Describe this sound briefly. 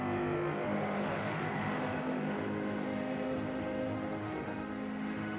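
A motor vehicle engine running steadily, a low droning hum with road traffic around it.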